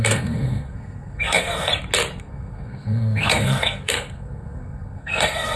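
Repeated forceful inhalations through a three-ball incentive spirometer: about three rushes of air, each half a second to a second long, roughly every two seconds, with sharp plastic clicks. A short low hum from the breather comes twice between breaths.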